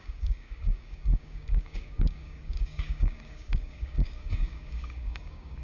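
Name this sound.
footsteps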